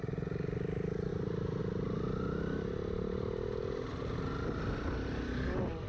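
Honda CBR sport bike's single-cylinder engine running under way on the rider's own motorcycle. Its pitch climbs twice as it accelerates, with the noise of the ride mixed in.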